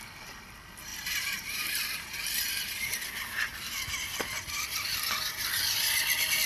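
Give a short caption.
Radio-controlled scale crawler truck driving, its electric motor whining up and down in pitch with the throttle, and its tyres scraping over gravel and concrete.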